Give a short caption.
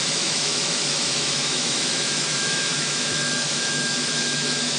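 Steady hum and whir of power-cable production machinery, with a thin, steady high whine running through it.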